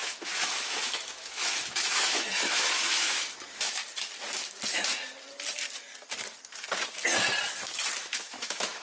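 Hands rummaging through packets of zip ties and electrical parts in a plastic tote, with plastic packaging crinkling in irregular bursts, then cardboard boxes being handled and their flaps pulled open with dry rustling and scraping.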